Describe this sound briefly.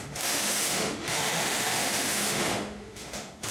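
Cordless impact drivers running nuts onto bolts through the steel arch panels of a quonset hut, with a rapid hammering rattle.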